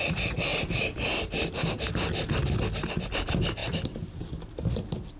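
Fingers rapidly rubbing and scratching at an L.O.L. Surprise Fuzzy Pet toy in its plastic bottle-bath, working the fuzz coating off the plastic figure, several strokes a second. The rubbing stops about three and a half seconds in, leaving a few light clicks and handling sounds.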